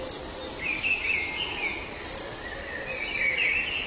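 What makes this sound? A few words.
birds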